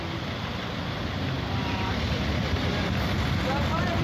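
Street traffic noise growing louder as a tram and road vehicles approach: a low rumble that builds steadily, with a few short chirps near the end.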